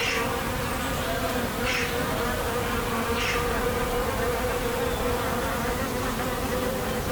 Lavacquerie, France - Bees
Bees on a Passiflore Tree at Les Esserres
Binaural recording with Zoom H6
21 August 2015, 14:46